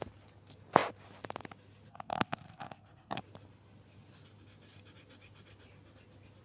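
Siberian husky panting, with a run of sharp clicks and knocks over the first three and a half seconds.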